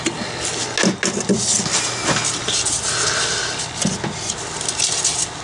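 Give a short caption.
Metal engine parts being handled and fitted: irregular clicks, knocks and rubbing as a crankshaft is set into the cylinder block of a Briggs & Stratton 2 hp engine.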